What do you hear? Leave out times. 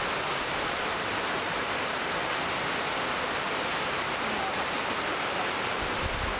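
Fountain jets splashing into a pool, a steady rushing of water.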